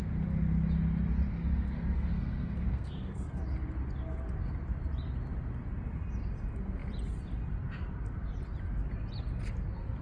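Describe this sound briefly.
Outdoor ambience: a steady low rumble with small birds chirping briefly and irregularly.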